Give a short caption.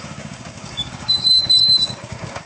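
Motorcycle engine running as the bike rides along.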